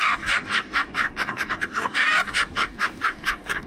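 A person laughing in quick, even bursts, about five a second, with one longer, louder burst about two seconds in, over a steady low hum.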